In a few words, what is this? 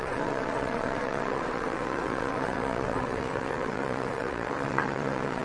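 hum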